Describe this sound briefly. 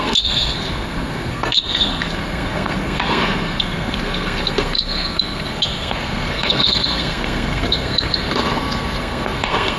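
Tennis rally on a hard court.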